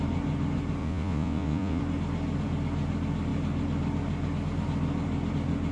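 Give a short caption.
A steady low mechanical hum that holds constant throughout, with no breathing rhythm or snore in it.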